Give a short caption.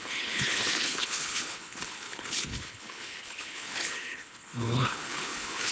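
Dry grass and leaves rustling and crackling in irregular bursts as a hand pushes through them and handles a knife while picking mushrooms.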